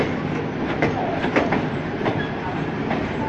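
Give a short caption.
Blue Indian Railways passenger coaches rolling past on the station tracks: a steady rumble from the wheels, with frequent sharp clickety-clack clicks as the wheels cross rail joints and points.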